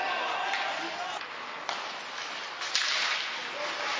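Ice hockey referee's whistle blast that stops about half a second in, followed by two sharp impacts about a second apart.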